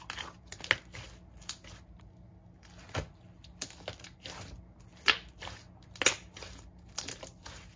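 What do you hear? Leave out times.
Large glossy homemade clear slime with glitter being poked, pressed and folded by hand.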